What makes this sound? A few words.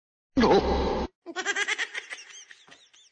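fowl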